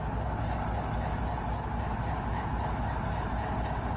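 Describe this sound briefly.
VR Class Dv16 diesel locomotive's engine idling steadily, with a fast low beat.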